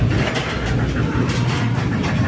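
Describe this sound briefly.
Motorised rail cart (motor lori) travelling along the rails: its engine runs steadily with a low hum while the wheels and body clatter and knock.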